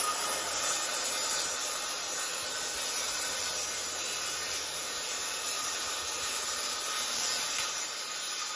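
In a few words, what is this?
circular saw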